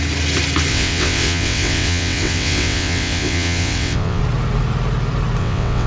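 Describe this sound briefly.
Squid, bean sprouts and onion sizzling as they are stir-fried in a frying pan over a high gas flame, which drives off the water they release.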